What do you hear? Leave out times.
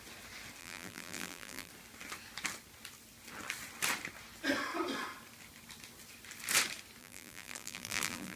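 Paper magazine pages rustling and crinkling in short, scattered spells as a toddler's hands grab and flip them.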